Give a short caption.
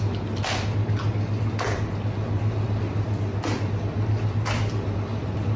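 Steady low machine hum, with about half a dozen short, sharp wet slaps and knocks of raw octopus and hands on a plastic cutting board.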